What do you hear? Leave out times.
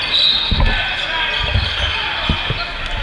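Basketball game sounds in a large hall: a ball bouncing on the court in scattered thuds, over continuous chatter of players and spectators.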